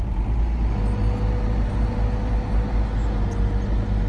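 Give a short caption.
Diesel dump truck engines running while the trucks raise their beds to unload soil and rock.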